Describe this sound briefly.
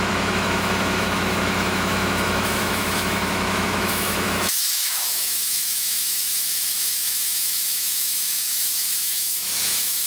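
Compressed air hissing hard from an air blow gun being used on a truck wheel, over a steady engine running.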